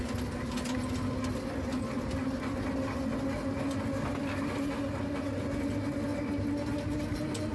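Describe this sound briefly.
Riding in an auto-rickshaw: a motor hum that climbs slowly in pitch as the vehicle gathers speed, over steady road rumble.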